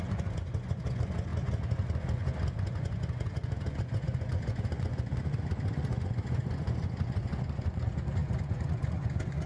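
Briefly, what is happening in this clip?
Lanz Bulldog tractor's single-cylinder hot-bulb two-stroke engine chugging steadily as the tractor drives across ploughed ground, each firing stroke a distinct beat.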